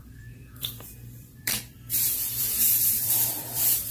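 A sharp knock, then a steady rustling and handling noise as she rummages for the next item, over a low steady hum.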